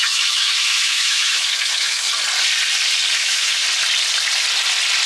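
Masala-marinated chicken pieces frying in hot coconut oil in a wide metal pan: a loud, steady sizzle as more pieces are added.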